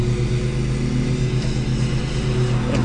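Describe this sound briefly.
An engine running steadily at a constant speed: a loud, even, low hum with no changes in pitch.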